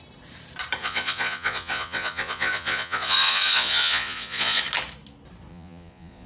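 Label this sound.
electric whisk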